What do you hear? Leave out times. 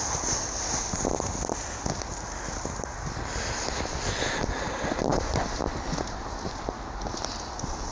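Footsteps crunching in fresh snow, irregular, with a few louder thumps and clicks of the phone being handled.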